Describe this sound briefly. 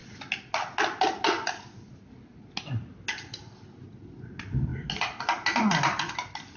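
Metal spoon clicking and scraping against a metal bowl while scooping out a sticky topping, in three bursts of rapid clicks.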